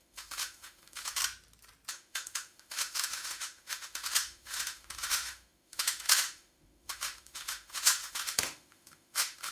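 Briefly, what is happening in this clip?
3x3 speedcube being turned fast by hand: rapid plastic clicking and clacking of the layers in bursts with short pauses.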